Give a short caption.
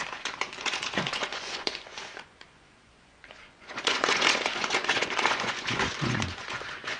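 Plastic pouches and cardboard sleeves of a US MRE ration crinkling and rustling as they are handled and unpacked.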